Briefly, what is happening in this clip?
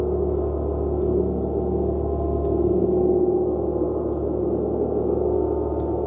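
A 36-inch gong played continuously: a dense, sustained wash of many overlapping low tones that swells and eases gently, with no single sharp strike standing out.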